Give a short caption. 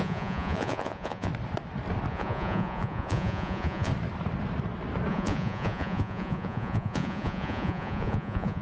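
Fireworks display with aerial shells bursting in rapid, continuous succession: a steady rumble of booms with many sharp cracks on top.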